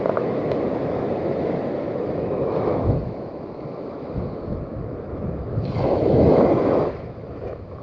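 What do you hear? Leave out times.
Small waves breaking and washing up a sandy beach, the surf swelling and fading several times.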